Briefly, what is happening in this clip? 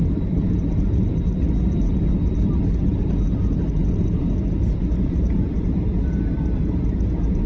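Steady engine and airflow noise of a Boeing 737-800 with CFM56-7B turbofans, heard inside the passenger cabin during the final approach to landing.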